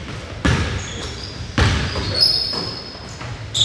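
A basketball bouncing on a gym floor during a game: a few sharp thuds a second or two apart, echoing in the large hall.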